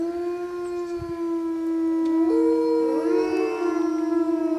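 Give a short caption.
Wolf howling.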